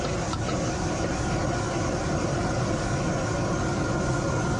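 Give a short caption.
High-output gas wok burner running full blast under a carbon-steel wok, a loud steady rush of gas and flame, while egg fried rice is stir-fried.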